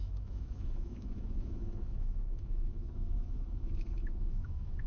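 Car driving at low speed, a steady low rumble of engine and road noise heard from inside the cabin.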